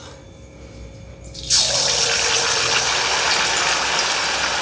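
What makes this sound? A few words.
deep frying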